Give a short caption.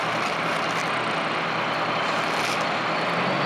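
Aircraft tow tractor's engine running steadily as it tows a jet across the apron.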